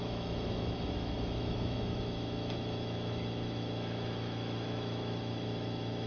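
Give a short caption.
Cabin sound of a Keihan 3000 series electric train standing at a station: a steady hum from its onboard equipment, with a few faint clicks.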